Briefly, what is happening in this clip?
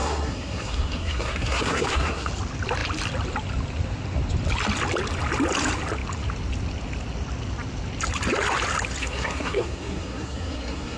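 A hooked fish thrashing at the water's surface beside the landing net, making several separate splashes.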